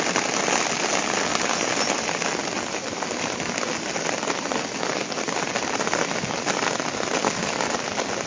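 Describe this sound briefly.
Heavy rain falling steadily on a waterlogged field and foliage, an even hiss throughout.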